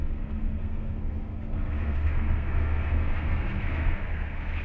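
Coach bus engine droning low and steady with road noise, heard from inside the driver's cab while driving; the hiss of tyre and wind noise grows a little louder about two seconds in.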